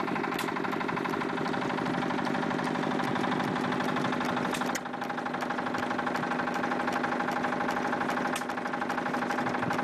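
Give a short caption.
Moteur Japy 12E vertical open-crank hit-and-miss engine running under its governor, driving a wine pump.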